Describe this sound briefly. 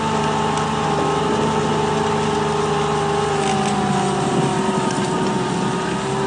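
Kubota RTV 1140 CPX utility vehicle on rubber snow tracks, its three-cylinder diesel and drivetrain running steadily under load with a prominent whine.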